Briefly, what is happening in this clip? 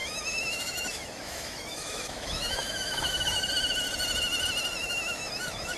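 Electric motor and gearbox of a radio-controlled scale crawler truck whining, the pitch wavering up and down as the throttle is worked.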